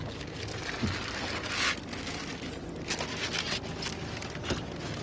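Water splashing and dripping as a wet nylon gill net and a freshly caught fish are handled in the bottom of a wooden boat. There are louder splashy rustles about one and a half seconds in and again past the middle, over a steady low hum.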